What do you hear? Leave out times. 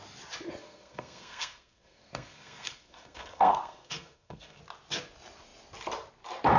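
Drywall knife scraping 30-minute setting joint compound across a wall patch and against a plastic mud pan, embedding FibaFuse tape. Irregular scraping strokes with a few sharper knocks and clacks in between.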